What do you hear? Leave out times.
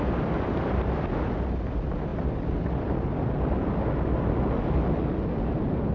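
Ariane 5 rocket lifting off, its solid rocket boosters and main engine giving a steady, rushing roar.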